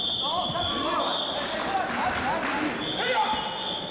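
Voices shouting and sudden thuds of a taekwondo bout in a hall. A steady high-pitched tone sounds for about a second and a half at the start and comes back for the last second.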